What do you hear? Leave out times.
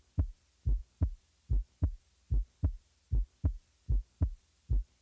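Recorded normal heart sounds: a steady lub-dub.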